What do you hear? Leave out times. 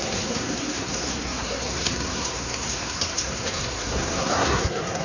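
Steady rain pattering, many small drops ticking, with faint voices in the background.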